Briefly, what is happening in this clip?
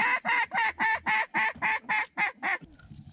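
Mallard duck call blown by a hunter.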